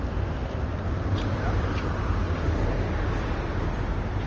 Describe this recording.
This recording covers the walk from the spot marked on the map, through the spaces between apartments blocks to busy Princenstrasse. Jays squawk in the tree tops and my footsteps shuffle through dry fallen leaves. There are distance shouts from the nearby Lobecksportsplatz, which always seems busy. These green spaces between the buildings were once completely accessible. However they are now crossed by a maze of dark green wire fences. It's often hard, if not impossible, to find a way through. On this occasion I had to almost retrace my steps to get out.